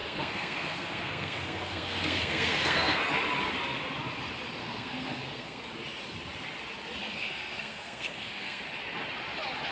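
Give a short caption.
Street traffic: cars passing on the road, several swelling up and fading away over a steady background noise.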